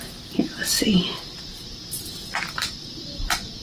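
A few faint, separate clicks of a metal chain necklace's links being handled, three of them sharp ones in the second half, with a soft murmur about a second in.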